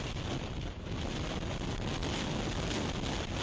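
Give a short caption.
Strong wind blowing across a rooftop webcam's microphone: a loud, steady rush of noise, heaviest in the low end.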